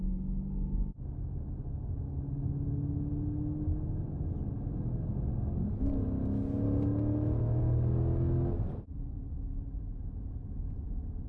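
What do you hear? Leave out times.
Dodge Charger's V8 pulling hard under acceleration, its pitch climbing through the gears. After a cut it runs steadily.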